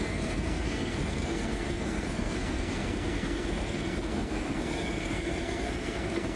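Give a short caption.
Long freight train of empty autorack cars rolling past at close range: a steady rumble and clatter of steel wheels on the rails, unbroken throughout.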